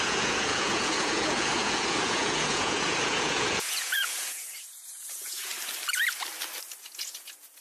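Steady rushing of running water for about four seconds, cut off suddenly, then a quiet stretch with a few short, high, squeaky chirps from birds in the aviary, one about four seconds in and another about six seconds in.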